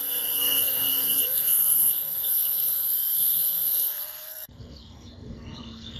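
Angle grinder with a thin cut-off disc cutting through leaf-spring steel: a steady high-pitched whine and hiss that cuts off suddenly about two-thirds of the way through, leaving only faint background noise.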